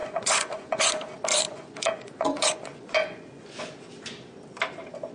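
Socket ratchet clicking in short runs, about two a second, as it backs out the freshly broken-loose bottom intake bolt of a 5 hp Briggs & Stratton carburetor.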